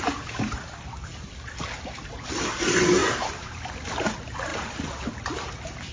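Alligator pushing swallowed air back out through its glottis: a fart-like rush of air lasting about a second, about two and a half seconds in, over water sloshing in the pool. Gators swallow air with their food and expel it this way.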